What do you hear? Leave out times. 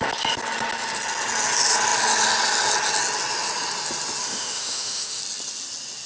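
High-speed rotary grinder spinning free, off the work, its whine fading steadily.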